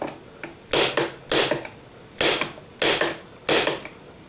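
Bump key in a Ruko Flexcore euro profile cylinder struck again and again with a screwdriver handle: about six sharp knocks, each with a short ringing tail, bumping the pins to open the lock.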